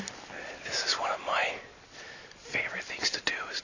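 A man whispering close to the microphone in short phrases, with small sharp clicks between the words.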